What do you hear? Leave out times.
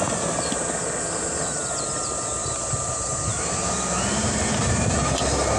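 Twin motors and propellers of a radio-controlled Cessna 310 model plane taxiing at low throttle, a steady hum that rises slightly early on and eases off later.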